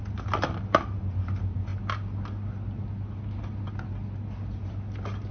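Scattered short clicks and taps of handling as a baby monkey scrambles in a wicker basket and is held. The loudest is a sharp click about half a second in, with another a second later, over a steady low hum.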